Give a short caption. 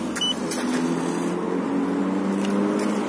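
Steady car noise, a motor vehicle running close by.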